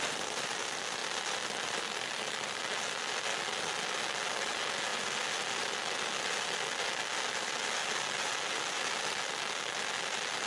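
A 200-gram Dazzling Diamonds ground fountain firework burning, giving a steady, even hiss of its spark spray.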